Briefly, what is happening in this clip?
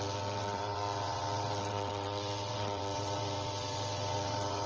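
Backpack brush cutter's small petrol engine running at a steady high speed while cutting grass, holding one even pitch throughout.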